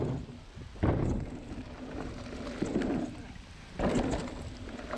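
Mountain bike riding over wooden ladder-bridge boards and off onto a dirt trail: tyres rumbling and rattling on the planks, with heavy thumps at the start, about a second in and again about four seconds in.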